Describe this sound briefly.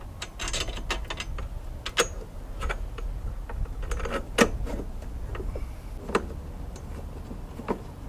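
Scattered metallic clicks, knocks and light rattles from a lawnmower's steel handlebar and control cable being handled and fitted.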